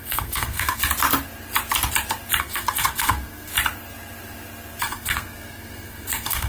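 Computer keyboard being typed on in several short bursts of quick keystrokes, with a pause of over a second around the middle, as a command is entered.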